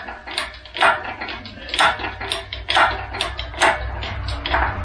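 Hydraulic engine hoist being hand-pumped to lift an engine: a sharp click with each stroke of the pump handle, about once a second, over a low hum.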